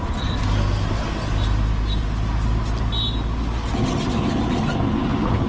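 A steady low engine rumble, like a motor vehicle running close by, from about half a second in until about four seconds, over general outdoor street noise with a few faint short high chirps.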